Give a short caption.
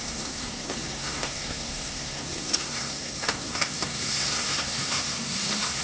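Bean sprouts sizzling on a hot teppanyaki steel griddle, with a steady hiss.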